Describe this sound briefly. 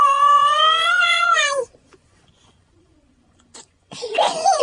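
A young child's high-pitched voice.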